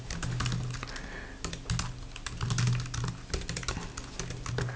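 Computer keyboard being typed on: faint, irregular key clicks in quick succession.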